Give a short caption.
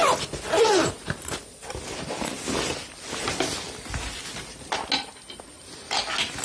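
A nylon laptop backpack being handled: fabric rustling and scraping in irregular bursts, with its zip being pulled.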